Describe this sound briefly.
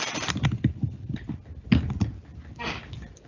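Irregular clicks and knocks with short stretches of rustling noise, like typing or handling near the microphone.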